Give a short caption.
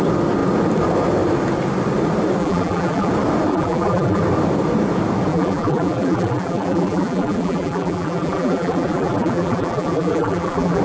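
A Boeing 777-200ER's twin turbofan engines at takeoff thrust, heard at a distance as a steady low rumble with a faint high whine through the takeoff roll, rotation and lift-off.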